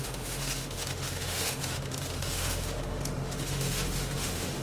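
Plastic freezer bag crinkling as frozen chopped herbs are squeezed and crumbled out of it by hand, with irregular crackles over a low steady hum.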